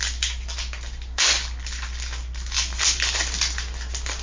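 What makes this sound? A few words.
wrapper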